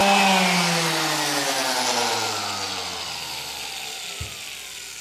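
Electric random orbital sander switched off after sanding a hardwood cutting board: a click, then its motor whine winds down, falling slowly in pitch and fading away. A light knock about four and a half seconds in.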